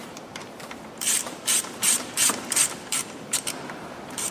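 Ratchet wrench tightening a car battery terminal clamp: a run of short clicking ratchet strokes, about two to three a second, starting about a second in.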